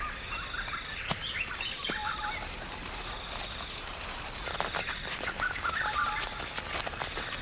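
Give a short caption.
Tropical forest ambience.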